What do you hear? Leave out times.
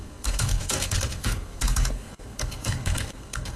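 Typing on a computer keyboard: keys clicking in quick, uneven runs without a break.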